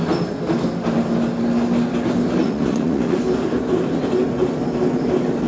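Moving trolleybus heard from inside the cabin: steady rattling and road noise with a low humming tone that steps up a little about half a second in.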